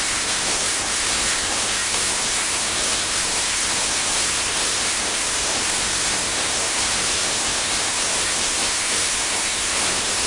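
Steady, even hiss of static or white noise, brightest in the high end, with no other sound standing out.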